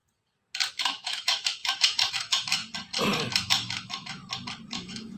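Vibrating contact breaker (platina) of a homemade 24 V electrofishing inverter, starting about half a second in as a rapid, uneven clicking chatter, with a lower buzz joining midway. The points are not vibrating cleanly: the owner finds crusted dirt on them that hinders the breaker's vibration.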